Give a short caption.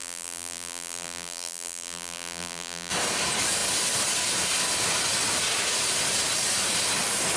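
Steady rumble and hiss of a freight train's covered hopper cars rolling past, steel wheels running on the rails.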